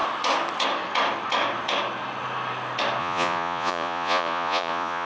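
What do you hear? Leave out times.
A hammer striking wooden planks, nailing down boards for a platform.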